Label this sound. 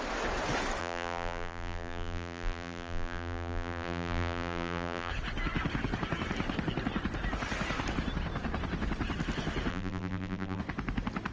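motor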